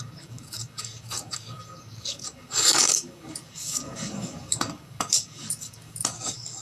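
Large metal tailor's scissors snipping through blouse cloth, with a louder, short clatter about halfway through and a few scattered clicks after it.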